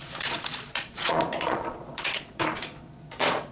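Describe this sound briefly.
Clear plastic macaron tray being handled: irregular sharp clicks and crinkly crackles as it is shaken, rolled and opened, with the macarons knocking inside.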